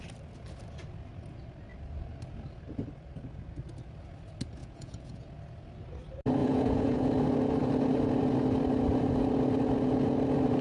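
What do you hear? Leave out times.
Light clicks and taps of metal engine parts being handled.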